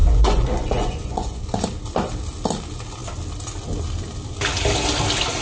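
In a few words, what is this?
frying pan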